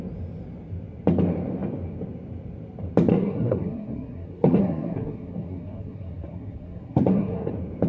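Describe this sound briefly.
Aerial firework shells bursting.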